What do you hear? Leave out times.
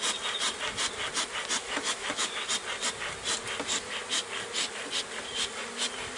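A honeybee colony buzzing around an opened hive, a steady hum.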